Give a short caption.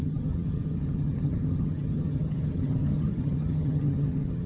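Steady cabin noise inside an Embraer E170 descending on approach: the low drone of its twin under-wing turbofans and the rush of air over the airframe, with a steady hum running through it.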